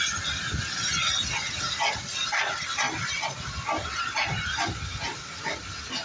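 Steam train pulling away: the SE&CR O1 locomotive hauling Pullman coaches, with steam hissing and a regular run of short sharp beats about three a second, starting a second or so in.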